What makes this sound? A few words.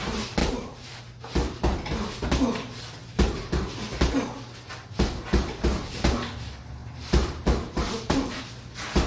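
punching bag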